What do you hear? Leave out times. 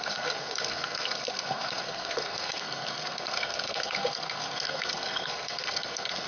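Underwater reef ambience picked up by a submerged camera: a steady watery hiss with dense, irregular crackling clicks throughout.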